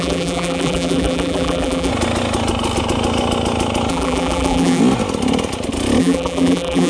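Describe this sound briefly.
Dirt bike engine running at a low, steady throttle while riding single track.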